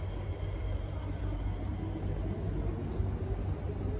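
Steady low hum inside a Kawasaki-CSR Sifang C151A metro car standing at a platform with its doors open. The car's onboard equipment and ventilation keep running while the train waits.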